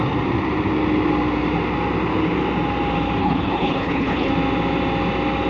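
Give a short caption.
JCB tracked excavator's diesel engine running steadily while it digs and loads a dump truck, with a steady whine over the engine noise.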